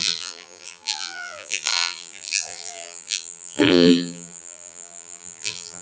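Close-up wet eating sounds from chicken curry and rice eaten by hand: chewing, lip smacks and short mouth clicks, with one louder, lower sound about three and a half seconds in.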